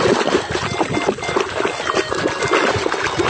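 A hand swishing and splashing through a tub of soapy, muddy water: a continuous, irregular run of small splashes and sloshes.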